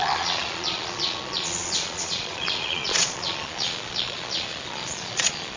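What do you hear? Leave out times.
Birds chirping.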